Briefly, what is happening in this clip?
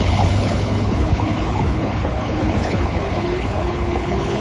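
Road traffic at a busy intersection: engines idling and vehicles passing in a steady low rumble.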